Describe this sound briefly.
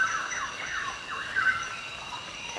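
Outdoor nature ambience.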